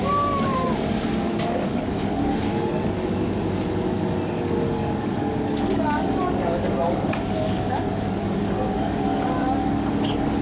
taking the midtown bus from the station, two stops, a little child is talking